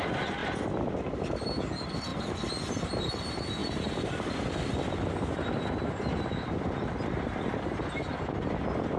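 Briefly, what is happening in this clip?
Shantui DH17-C2 crawler bulldozer working close by: its diesel engine running under load, with the steady clatter of its steel tracks and rock grinding under the blade as it pushes stone forward.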